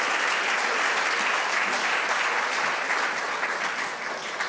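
Audience applauding: many hands clapping in a steady patter that thins out near the end.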